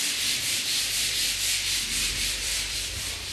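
A steady rubbing hiss, mostly high-pitched and pulsing faintly, with a low hum underneath. It is handling noise from a handheld phone's microphone as the phone is carried and moved.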